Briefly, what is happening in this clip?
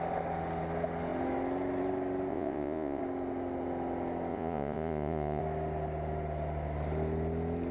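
Lada Niva (VAZ-2121) engine revving under load as the car works through deep mud ruts.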